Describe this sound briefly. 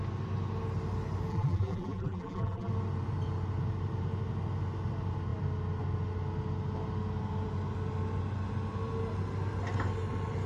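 Hydraulic excavator's diesel engine running steadily as it digs and dumps soil. A few short knocks of stony soil and bucket.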